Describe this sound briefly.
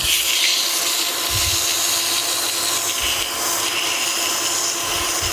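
Metal lathe running while a strip of abrasive cloth is held against the spinning steel roller journal to polish it: a steady rubbing hiss over the lathe's hum.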